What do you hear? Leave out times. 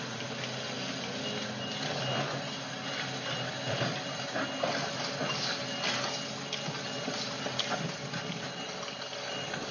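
Diesel excavator engines running steadily.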